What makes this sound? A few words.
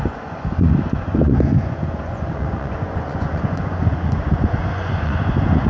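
wind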